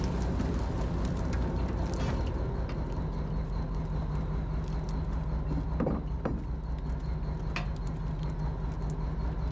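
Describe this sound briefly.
Fishing boat's engine running with a steady low drone and a faint constant whine. Scattered clatter sounds over it.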